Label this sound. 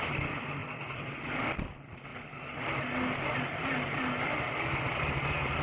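race car engine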